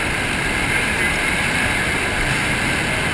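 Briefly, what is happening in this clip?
Whitewater rapids rushing around boulders: a steady, even wash of water noise.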